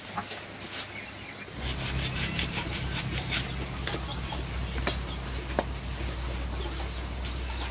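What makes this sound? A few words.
electric motor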